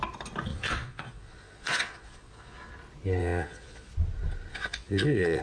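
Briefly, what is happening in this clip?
Small metal carburettor parts being handled and put down on a workbench and into plastic parts trays, clinking and clicking irregularly.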